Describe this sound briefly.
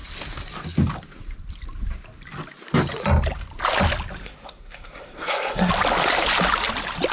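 Irregular knocks, clunks and scraping on a small boat's hull and fittings, with bursts of rustling, as fishing gear is handled aboard.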